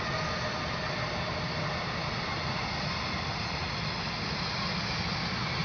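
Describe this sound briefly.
Freight train loaded with metal tubes rolling past behind a BB 37000 electric locomotive, a steady loud rumble and rattle of wagon wheels on the rails.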